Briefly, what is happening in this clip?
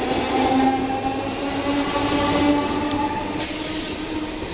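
Electric multiple-unit trains moving off along a platform: traction motor whine rising steadily in pitch as they accelerate, with wheels clattering over rail joints.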